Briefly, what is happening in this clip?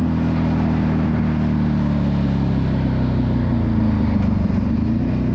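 Motorcycle engine accelerating hard, its note climbing and dropping repeatedly as it revs up and falls back, with wind rush at speed.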